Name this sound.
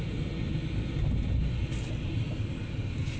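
car interior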